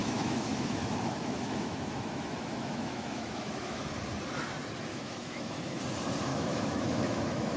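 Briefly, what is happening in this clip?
Ocean surf breaking on a beach.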